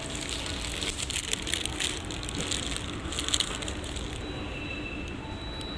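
Paper sandwich wrapper crinkling and rustling as it is folded open by hand, dying away about three and a half seconds in, over a steady low background rumble.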